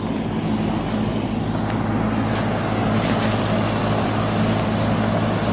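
Outdoor unit of a 2022 Tempstar 4-ton heat pump running in heat mode: a steady hum from its Copeland scroll compressor and condenser fan.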